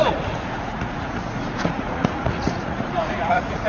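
Players' shouted calls on a five-a-side football pitch, with a few light thuds of the ball being kicked and running footsteps on the artificial turf in between.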